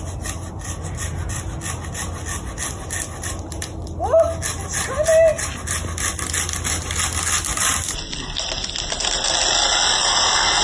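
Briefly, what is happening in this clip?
Handsaw cutting into a palm trunk in repeated back-and-forth strokes, faint.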